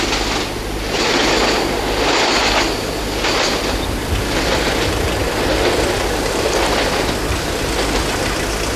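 A train running along the track, its wheels rumbling with irregular sharp knocks and clatters over rail joints and pointwork.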